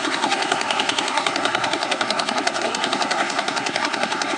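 Small single-cylinder diesel engine of a two-wheel walking tractor running as it drags a levelling harrow through flooded paddy mud: a rapid, even chugging.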